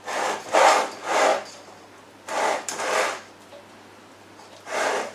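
A spatula scraping over cake batter in a springform pan as the batter is smoothed flat. There are short scraping strokes in three runs with brief pauses between them.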